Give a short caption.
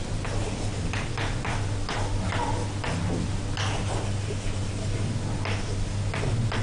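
Chalk writing on a blackboard: irregular sharp taps and clicks of the chalk, over a steady low hum.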